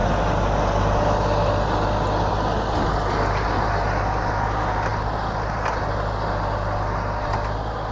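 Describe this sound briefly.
Kubota L4708 tractor's 47-horsepower four-cylinder diesel engine running steadily under load as it pulls a rear disc ridger through dry soil, pushing earth with its front blade.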